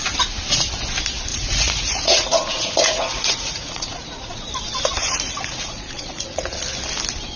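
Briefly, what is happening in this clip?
Chickens clucking now and then, with irregular light clicks of a knife cutting vegetables over a steel bowl.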